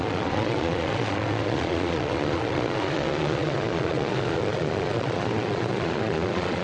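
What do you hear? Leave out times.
A field of dirt-track race cars racing around the oval. Their many engines blend into one loud, steady, continuous sound.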